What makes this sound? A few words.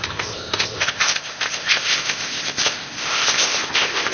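handling noise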